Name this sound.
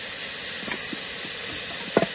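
hiss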